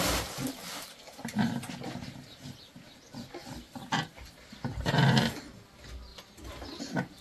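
Livestock bleating several times, separate calls, the loudest a little past the middle.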